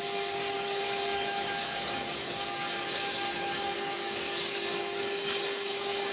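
Stone CNC router spindle cutting into a stone tombstone slab under water coolant: a steady hum with a few held tones over a loud, high grinding hiss.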